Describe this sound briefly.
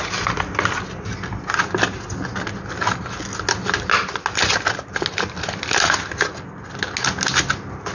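A plastic blister pack being peeled and torn off its cardboard backing card by hand: irregular crackles, snaps and tearing of card in two busy spells.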